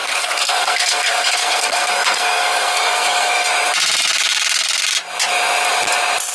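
Metalworking tool noise on sheet metal, a rough continuous scraping and rasping, with a louder burst of dense rapid crackle about four seconds in that lasts about a second.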